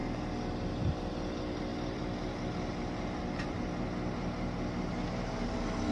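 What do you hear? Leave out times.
Heavy diesel engine running steadily at idle.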